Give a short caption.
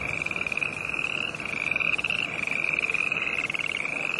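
A chorus of boreal chorus frogs calling.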